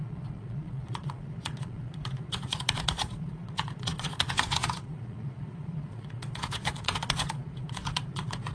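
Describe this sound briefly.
Typing on a computer keyboard: about six short bursts of quick key clicks, with a steady low hum underneath.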